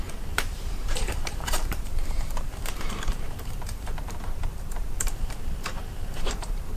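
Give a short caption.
Irregular light clicks and clacks of a hand wire crimper squeezing a red insulated butt-splice connector onto thin 18-gauge wire, over a low steady hum.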